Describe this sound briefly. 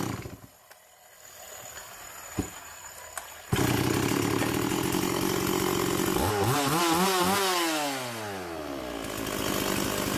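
Stihl 026 Magnum 49 cc two-stroke chainsaw engine running.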